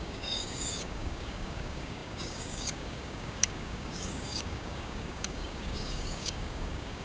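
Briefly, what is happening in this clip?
Scandi-grind knife edge being drawn along a small hand-held sharpening bar.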